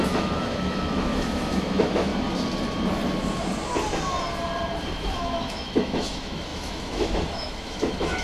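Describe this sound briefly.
Diesel railcar running on jointed single track, heard from the cab, with a steady low engine hum and repeated clicks of the wheels over rail joints.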